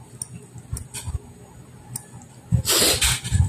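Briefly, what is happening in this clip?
Close-up eating sounds: chewing and slurping of pancit noodles, in short irregular bouts, with a fork clinking on the plate now and then.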